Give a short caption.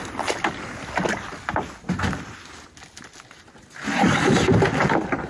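A pack being loaded into a canoe: scattered knocks and rustling.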